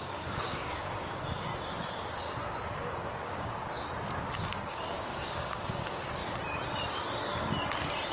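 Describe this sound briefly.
Outdoor ambience: a steady background hush with small birds chirping in quick series of short, high notes, and a few sharp clicks.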